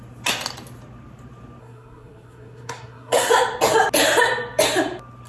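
A young woman coughing: one short cough about half a second in, then a run of about four harsh coughs in quick succession past the middle.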